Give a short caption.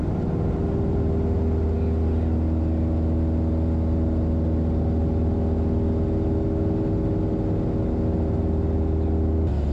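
Light airplane's piston engine and propeller, heard from inside the cockpit.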